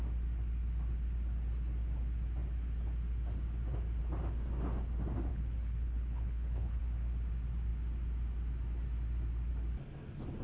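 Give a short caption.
Haruka limited express train running at speed, heard from inside the passenger car.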